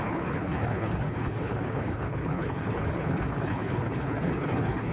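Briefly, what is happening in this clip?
Steady road noise inside a moving car.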